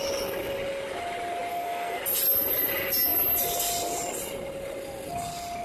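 Passenger train coaches rolling past at speed, a loud rushing rumble of wheels on rail with a high wheel squeal in the middle that fades as the train's tail recedes. Over it the level-crossing warning alarm sounds its two alternating tones, low and high, about one tone a second, signalling that a train is passing through the closed crossing.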